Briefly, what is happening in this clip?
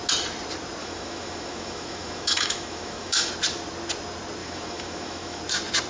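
Kitchen handling sounds while cupcake batter is poured from a glass jar into a paper-lined metal muffin tin: scattered short, sharp clicks and taps.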